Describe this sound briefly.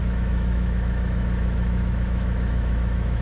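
JCB 531-70 telehandler's diesel engine heard from inside the cab, running steadily.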